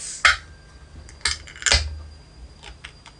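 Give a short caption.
A beer can being opened by its ring-pull.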